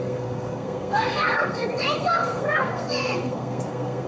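A young child's high-pitched voice calling out in three or four short, wordless shouts between about one and three and a half seconds in, over a faint steady hum.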